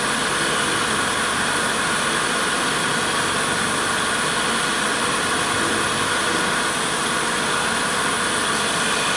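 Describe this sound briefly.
Wood lathe running steadily, a constant motor hum and hiss, while a lathe knife takes light cuts on the spinning wooden spindle.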